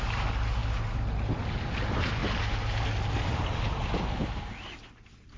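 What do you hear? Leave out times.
Wind rumbling on the microphone and water rushing along the hull of a sailing catamaran under way.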